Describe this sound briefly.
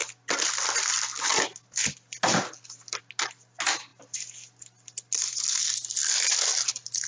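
Foil wrappers of Upper Deck Series 1 hockey card packs crinkling and tearing as the packs are handled and opened, in short bursts.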